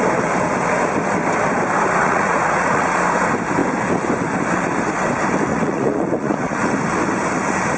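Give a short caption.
Large farm tractor's diesel engine working hard under load as it pulls a loaded hooklift container trailer through deep mud.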